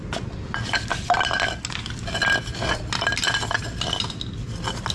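Metal hooks and buckles of ratchet tie-down straps clinking and clattering as the straps and their padded handlebar loops are handled: a string of short, uneven metallic clinks with brief ringing.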